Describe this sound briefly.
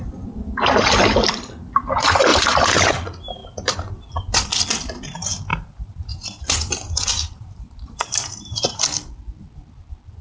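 Water splashing in three short bursts.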